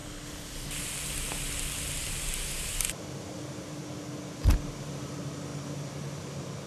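Workshop sounds: a steady hiss for about two seconds that cuts off abruptly with a click, over a low steady hum, then a single sharp knock about four and a half seconds in.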